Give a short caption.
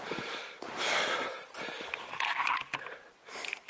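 A person breathing hard.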